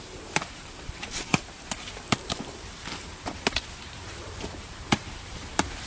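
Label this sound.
tobacco stalk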